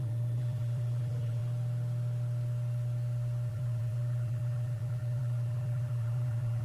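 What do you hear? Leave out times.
A steady low-pitched hum, one unchanging tone.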